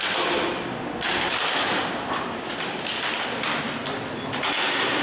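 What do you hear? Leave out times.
Timber shear walls and their jack-driven loading rig under racking load.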